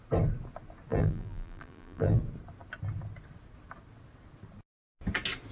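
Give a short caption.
Plastic snap latches on a Lexus LX470 instrument cluster being pried and unclipped by hand.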